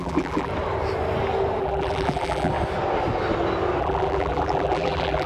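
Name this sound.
engine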